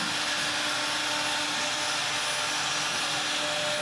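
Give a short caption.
Faisal Engineering FE066P CNC router running steadily, its spindle and bit cutting a lattice pattern into a sheet. A low hum comes and goes, and there are four brief sharp ticks.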